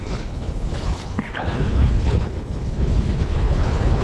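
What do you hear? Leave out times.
Wind buffeting a helmet-mounted action-camera microphone while riding a snowboard downhill, with the board hissing over the snow.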